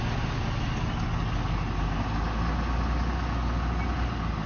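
Pickup truck carrying a truck camper driving off slowly over a dirt track, heard from inside the cab: a steady engine and road rumble.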